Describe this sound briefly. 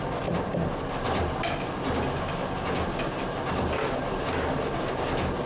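Small hammer striking steel scissors on the bench.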